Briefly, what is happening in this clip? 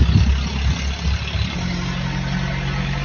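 Small homemade table fan running close by, its little electric motor humming steadily.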